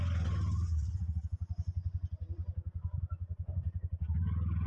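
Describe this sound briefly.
Auto-rickshaw's single-cylinder engine running, heard from inside the passenger compartment with road and wind hiss.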